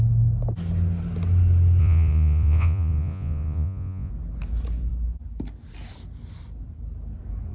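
A microfibre cloth rubbing and wiping inside an open wristwatch case, with low handling rumble and a sharp little click about three seconds in.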